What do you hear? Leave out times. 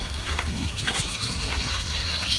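Many birds calling at once: a dense chorus of short, overlapping high chirps and whistles, with a steady low rumble underneath.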